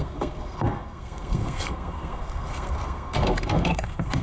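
Rear door of a box trailer being pushed shut, then its steel locking bar handle worked closed. There is a single knock a little under a second in, then a quick run of metallic clanks and clunks from about three and a half seconds in as the bar latches.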